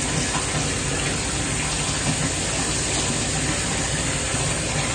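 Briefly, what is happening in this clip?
Steady rush of water moving through a fish pond from a submersible pump, with a low steady hum underneath.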